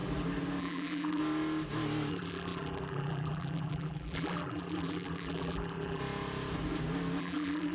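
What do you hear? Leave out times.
GTO-class Chevrolet Nova race car's V8, heard from inside the cockpit at racing speed. The engine note drops in steps as the car slows and downshifts for a corner.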